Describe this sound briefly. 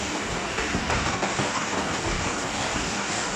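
An HGMU-30 diesel-electric locomotive passes close at speed.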